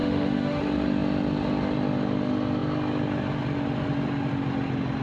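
Motorcycle engine running steadily while riding at cruising speed, heard from the rider's seat, with road and traffic noise.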